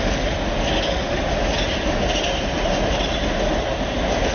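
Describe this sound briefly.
Oslo Metro MX3000 train running past along the tracks: a steady rumble of wheels on rail, with a few brief high-pitched wheel squeaks.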